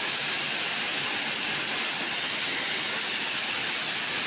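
Hailstorm: dense hailstones pelting hard surfaces in a steady, loud clatter.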